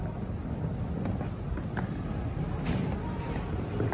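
Small wheels of a rolling suitcase running over concrete pavement: a steady low rumble with a few faint clicks.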